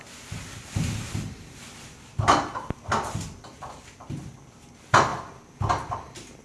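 Fur and terrycloth towel rustling under a hand stroking a tiny kitten: irregular scuffs, the loudest two coming about two and four and a half seconds in.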